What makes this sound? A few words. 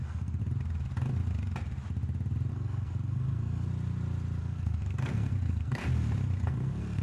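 motorcycle exhaust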